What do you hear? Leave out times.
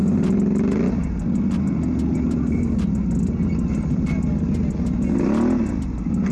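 Off-road vehicle engine working on a trail, its pitch rising and falling as the throttle is worked, with frequent sharp clicks and knocks over it.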